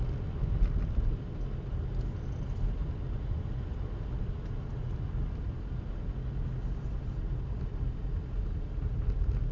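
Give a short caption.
A car being driven, heard from inside the cabin: a steady low rumble of tyres and engine.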